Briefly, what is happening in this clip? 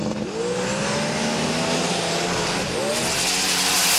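Cadillac ATS-V drag car holding on the line.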